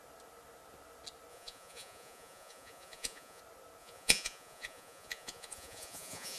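Small pliers clicking against the little metal tabs of a model railway point as they are bent back: scattered faint clicks, with one sharp click about four seconds in, then a brief rustle of hands moving over the track.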